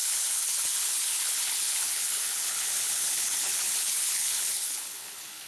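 Water hitting a hot kadai of ghee-roasted semolina, hissing and steaming loudly, the hiss easing off about four and a half seconds in as the mixture settles into bubbling.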